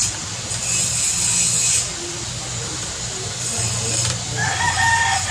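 Low, steady background hum and hiss, with a faint click about three and a half seconds in.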